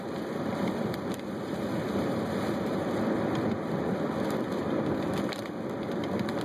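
Steady road noise heard inside a moving car: tyres rushing on a rain-soaked road, with scattered light ticks, likely rain striking the windshield.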